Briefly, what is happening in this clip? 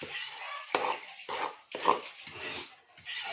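Metal spatula scraping and knocking against a pan in quick, irregular strokes as flour is stirred dry over the fire, kept moving so it does not burn.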